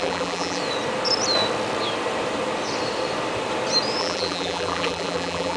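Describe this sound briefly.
Small birds chirping.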